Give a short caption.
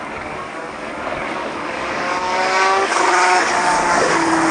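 Peugeot 208 T16 Pikes Peak race car's twin-turbo V6 at full throttle, climbing through the gears with a drop in pitch at each upshift.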